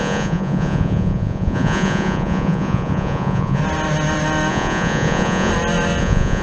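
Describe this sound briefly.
Race car engine heard from inside the stripped cabin, running hard on track.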